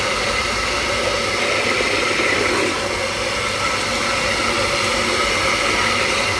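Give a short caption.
Electric mill grinding rice with water and coconut milk into a wet batter, its motor running with a steady hum.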